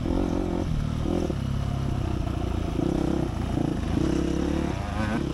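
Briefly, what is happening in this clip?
2007 KTM 250 EXC-F's single-cylinder four-stroke engine being ridden on a trail, its revs rising and falling over and over as the throttle is opened and closed.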